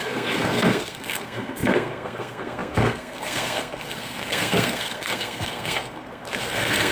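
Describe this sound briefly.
Crinkling and rustling of a clear plastic bag as a boxed speaker is lifted out and turned over in it.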